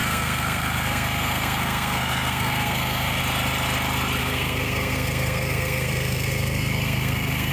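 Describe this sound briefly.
Riding lawn mower's small engine idling steadily.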